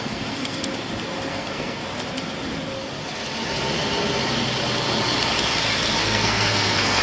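G-scale model steam locomotive and passenger car running on the rails: a steady rumble of wheels on track with a low motor hum. It grows louder from about halfway through as the engine approaches.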